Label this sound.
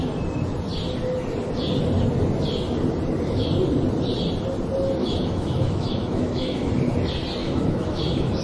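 songbird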